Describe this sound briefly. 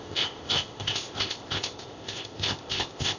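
A knife scraping the scales off a whole porgy held down in a stainless steel sink.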